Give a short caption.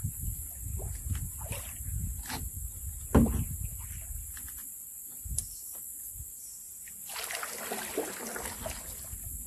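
Handling sounds in a canoe on the water.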